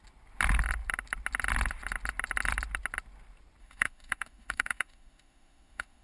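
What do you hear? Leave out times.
Cyclocross bike riding fast over dry dirt singletrack: the bike and its mounted camera rattle in quick clattering bursts over bumps, with wind rumbling on the microphone.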